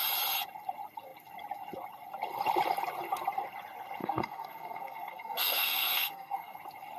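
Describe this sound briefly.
Scuba diver breathing underwater through a regulator.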